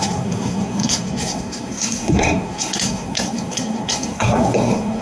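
Knife slicing a whole lemon into rounds, rind and all, over a ceramic bowl: an irregular run of crisp cutting snicks, with two duller knocks about two and a half and four and a half seconds in.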